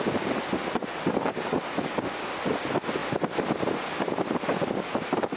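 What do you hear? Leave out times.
Wind buffeting the camera's microphone on the open deck of a boat out on the water: a loud, unbroken rush that flutters constantly in short gusts.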